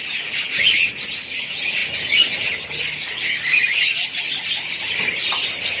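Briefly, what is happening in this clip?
Many caged birds chirping together: a dense, unbroken chatter of high, overlapping calls.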